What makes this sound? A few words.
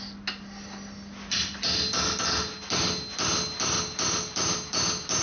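hammering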